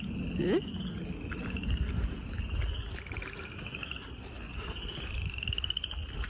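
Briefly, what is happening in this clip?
A loud chorus of frogs calling.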